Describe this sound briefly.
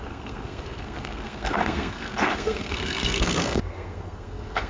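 Mountain bike riding past on a dirt trail: knobbly tyres scrubbing and skidding on the soil in several short noisy bursts.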